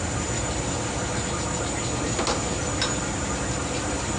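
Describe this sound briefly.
Steady rushing noise of a commercial kitchen's gas burners and extraction hood.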